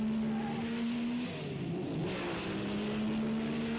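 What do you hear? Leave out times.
1950s Maserati Grand Prix car's racing engine running hard on track, its note climbing slowly in pitch and dropping briefly a few times as it changes gear.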